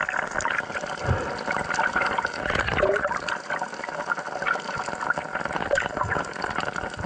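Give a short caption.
Water sloshing and gurgling.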